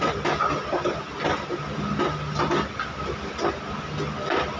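A series of irregular light clicks and taps, about a dozen, the sharpest one near the end, over a faint steady hum.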